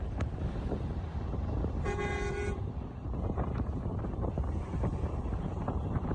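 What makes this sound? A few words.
car horn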